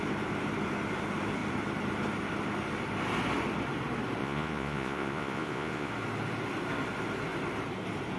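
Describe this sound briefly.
Swaraj 8100 combine harvester's diesel engine running steadily.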